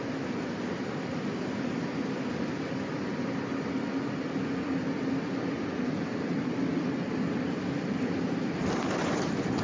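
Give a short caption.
Airliner cabin noise during landing. There is a steady rush of air and engine noise.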